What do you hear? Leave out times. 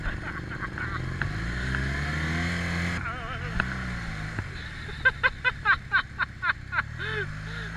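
A motorcycle engine running as the bike rides over sand, its pitch rising and falling with the throttle, with wind rushing over the microphone.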